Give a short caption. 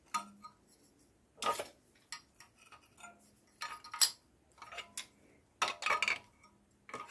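Pieces of sheet steel clinking and tapping against each other and against a steel bench vise as they are handled and fitted together by hand. The sound is a scatter of irregular sharp clicks.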